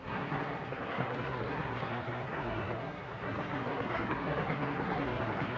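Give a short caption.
AM radio receiver tuned to 1490 kHz giving a steady rushing static hiss, with no programme audible above it: the distant station's signal has faded into the noise.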